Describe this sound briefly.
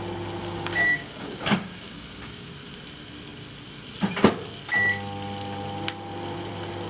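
Tadka of mustard seeds, cumin, curry leaves, green chillies and ginger sizzling in hot oil in a small pan, stirred with a wooden spatula, over a steady electrical hum.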